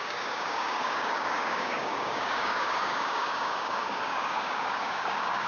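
Sea surf washing onto a sandy, rocky shore: a steady rushing wash that swells and eases.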